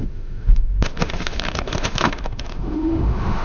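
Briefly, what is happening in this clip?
Handling noise from a camera being moved about: a run of clicks, knocks and scrapes.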